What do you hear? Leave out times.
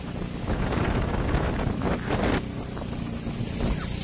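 Motorboat engine running steadily at speed, with water rushing along the hull.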